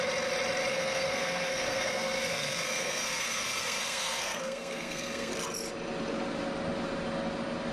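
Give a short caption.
Milling machine spindle running.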